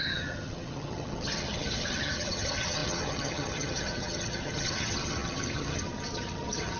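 A thin stream of liquid trickling into a toilet bowl as a boy urinates, starting about a second in, over a faint steady hum.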